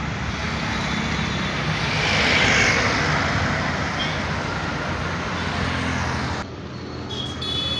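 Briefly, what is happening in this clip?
Motorcycle riding noise.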